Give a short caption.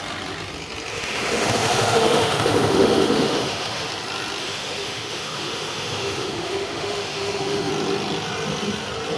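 Vintage Rivarossi HO-scale electric shunting locomotive with a Trix motor running along model railway track, its small motor whirring and its metal wheels rolling on the rails.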